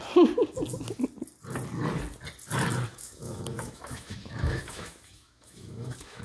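A puppy growling in short, irregular bouts as it plays tug with a string, pulling a small cat scratching post about.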